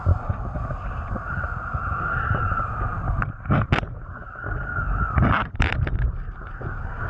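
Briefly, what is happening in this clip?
Wind rushing over the microphone of a pole-mounted action camera during kiteboarding.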